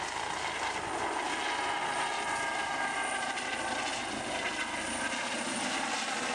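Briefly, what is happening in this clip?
Eurocopter EC135 T2 helicopter flying low overhead, its rotor and turbine noise steady and loud as it passes close.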